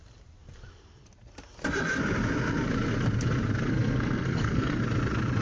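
A boat's motor comes on suddenly about two seconds in and runs steadily, with a low drone and a steady high whine, as the boat moves off to pay out a gill net.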